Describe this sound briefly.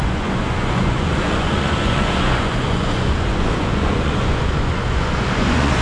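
Motorcycle riding in slow, dense city traffic: a steady low rumble of the bike and the road.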